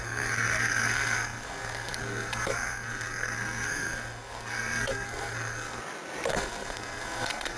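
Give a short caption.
Crows cawing over and over, calls overlapping almost without a break. About ten sharp clicks or snaps, louder than the calls, are scattered through.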